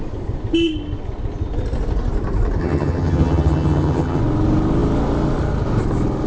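Royal Enfield Classic 350's single-cylinder engine running, with wind buffeting the microphone. A horn beeps once about half a second in, and the engine note rises as the bike speeds up in the second half.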